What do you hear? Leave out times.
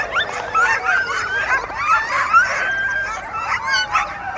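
A chorus of many Greenland sled dogs howling and yelping together, with long rising and falling howls overlapping shorter yips.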